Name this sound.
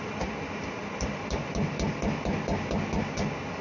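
knife chopping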